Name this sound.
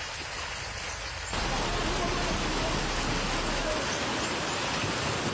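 floodwater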